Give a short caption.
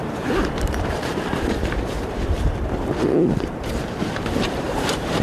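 A backpack being handled and rummaged through: rustling and scraping, with scattered sharp clicks.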